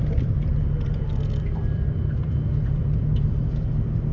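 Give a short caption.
Steady low rumble with a few light ticks and knocks.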